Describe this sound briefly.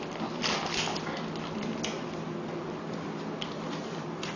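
A plastic syringe, needle and their wrappers being handled: scattered light clicks and short rustles.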